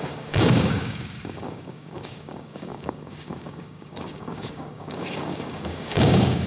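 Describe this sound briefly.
Two judo throws done at full speed, each ending in a loud slam as the thrown partner lands on the tatami mats.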